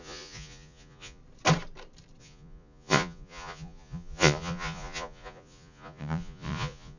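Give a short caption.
Irregular clicks and knocks of small objects being handled and set down on a desk.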